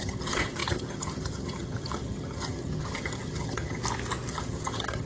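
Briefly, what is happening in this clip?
German shorthaired pointer chewing a treat, with irregular crunches and sharp clicks of her teeth.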